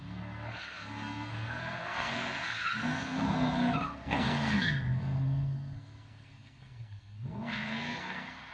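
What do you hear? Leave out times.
V8 engine of a drifting car revving up and falling back again and again, with tyres squealing and skidding.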